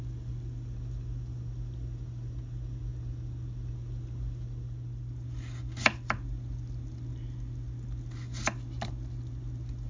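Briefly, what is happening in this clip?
Food-preparation sounds over a steady low hum.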